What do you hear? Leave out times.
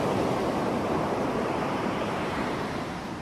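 Ocean surf.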